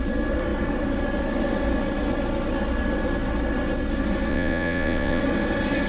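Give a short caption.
Steady drone of a low-flying survey aircraft's engine, heard on board, with a thin steady whine over it.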